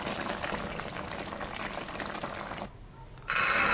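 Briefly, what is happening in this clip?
Pea curry simmering in a pot, a dense crackling bubbling.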